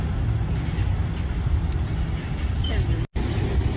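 Steady low rumble of road vehicles with faint distant voices over it. The sound cuts out for an instant about three seconds in.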